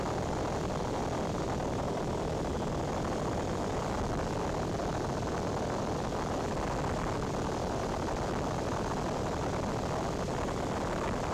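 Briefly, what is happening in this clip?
Cessna 172's piston engine and propeller running steadily in cruise flight, heard loud inside the cabin. There is no change in power or pitch.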